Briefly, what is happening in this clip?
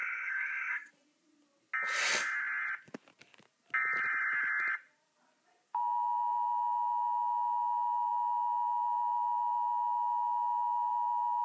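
Emergency Alert System activation played through laptop speakers.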